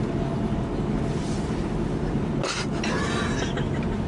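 Steady low rumble of a vehicle cabin, with a single short, loud cough-like burst from a person about two and a half seconds in.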